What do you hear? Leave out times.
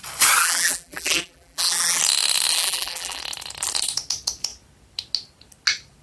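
Rubber balloon filled with slime squeaking and rubbing under the fingers in a string of short scratchy sounds.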